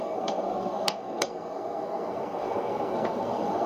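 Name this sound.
hammer on anvil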